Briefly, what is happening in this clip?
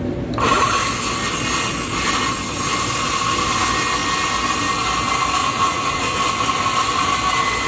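Milwaukee M18 Fuel cordless metal-cutting circular saw cutting through an old steel truck frame, a steady high whine.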